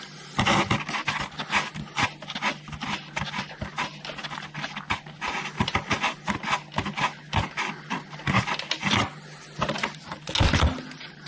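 Quarter-inch ratchet with a 13mm socket clicking in short, irregular runs as it undoes the nut on a starter motor solenoid's main positive terminal, with a few louder metal knocks in the second half.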